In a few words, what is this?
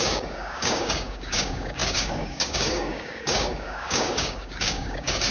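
pounding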